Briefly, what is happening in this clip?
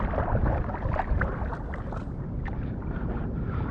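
Sea water sloshing and splashing close to the microphone, with irregular knocks and rustles throughout.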